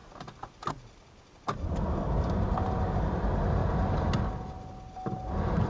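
Ignition key clicks, then the Chevy HHR's heater blower fan comes on suddenly, about one and a half seconds in, with a steady rush of air and a steady whine under it. The airflow drops away about four and a half seconds in and comes back as the new blower speed switch is turned, the fan control now working.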